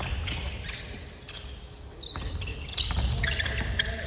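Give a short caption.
Basketball game on a hardwood gym floor: the ball bouncing with a few sharp knocks, players' feet running and sneakers squeaking, and scattered voices, echoing in the hall.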